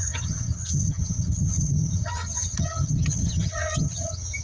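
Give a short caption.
Insects chirping in a steady, high, pulsing trill, over a low rumble that rises and falls.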